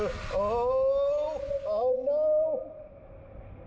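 A man's drawn-out, high-pitched cries of "ooh" and "whoa" as he speeds down an enclosed tube water slide. Under them the rush of water and sliding noise cuts off sharply about a third of a second in, leaving the cries over a fainter hiss that fades.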